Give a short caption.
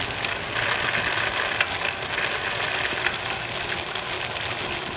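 Ride noise from a camera on a moving bicycle: tyres rolling over a paving-block and asphalt path.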